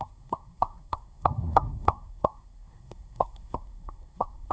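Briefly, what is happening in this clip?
Close-miked ASMR mouth popping noises.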